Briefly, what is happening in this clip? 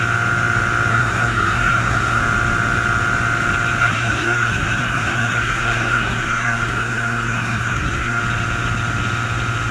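Antique outboard motor running steadily, heard from aboard the small aluminum boat it is pushing along.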